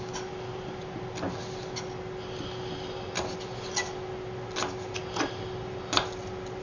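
Kitchen knife cutting a baking potato into fry strips on a wooden butcher-block board: about nine sharp, unevenly spaced taps as the blade goes through and meets the board. A faint steady hum runs underneath.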